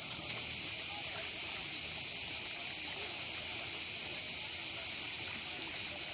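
Steady, high-pitched chorus of cicadas, with faint voices beneath it.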